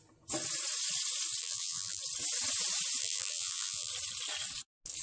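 Hot vegetable oil sizzling in a pot as boiled eggs are dropped in to fry. The sizzle starts suddenly about half a second in, stays loud and steady, and cuts out for a moment near the end before carrying on.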